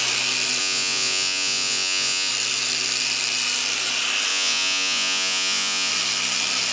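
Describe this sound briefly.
Small handheld corded electric sander-polisher switching on and running steadily, its pad working over a frosted plastic headlight lens with an even high whir.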